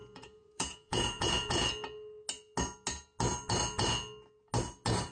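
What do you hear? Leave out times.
Hammer tapping a steel punch to peen a Kohler Courage engine's aluminium cylinder head around the intake valve guide.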